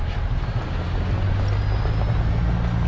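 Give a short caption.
Toyota Prado four-wheel drive's engine running at low revs while crawling along a rutted dirt track, its pitch rising and falling as the throttle comes on and off, heard from inside the cab.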